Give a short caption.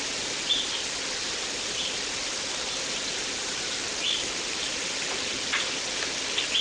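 Steady background hiss of outdoor ambience, with a few faint, short bird chirps now and then.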